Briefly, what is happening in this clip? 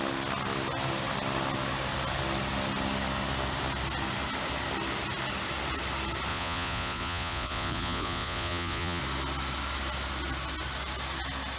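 Twin Pratt & Whitney Canada PT6A-28 turboprop engines on a Piper Cheyenne II running on the ground with their propellers turning: a steady high turbine whine over a low propeller drone.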